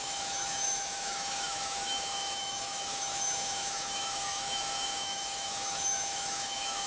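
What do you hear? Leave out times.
Router spindle on a CNC Shark machine running at a steady high whine while its bit carves into a wooden door panel, with a fainter tone beneath that wavers up and down as the head moves through the cut.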